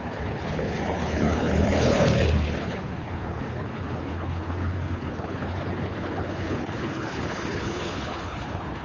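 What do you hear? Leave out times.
City road traffic.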